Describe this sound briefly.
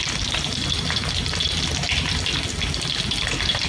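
Chunks of chicken deep-frying in hot oil in a steel wok: a steady sizzle with frequent small crackling pops.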